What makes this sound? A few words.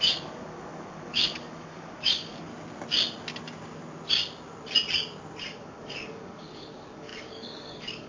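bird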